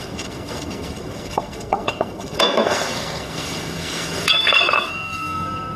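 Loose steel parts clinking as they are handled and set down: a few light taps, then two sharp metallic clinks about two seconds apart, the second left ringing with a clear bell-like tone. The parts are likely the crankshaft pulley just removed from the engine and its bolt.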